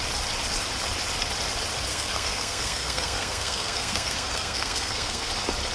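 Diced kohlrabi and chicken stir-frying in a wok, a steady sizzle with a few faint ticks about five and a half seconds in.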